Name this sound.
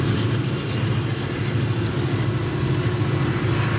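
locomotive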